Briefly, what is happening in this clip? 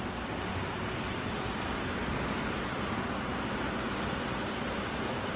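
Steady engine and road noise inside the cab of a moving truck, an even loud rush with a low rumble underneath.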